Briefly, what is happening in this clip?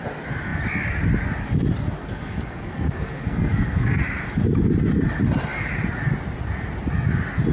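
Crows cawing over and over.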